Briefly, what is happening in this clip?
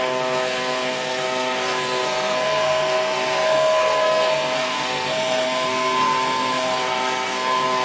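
Machinery running steadily: a continuous hum made of several wavering tones over a hiss.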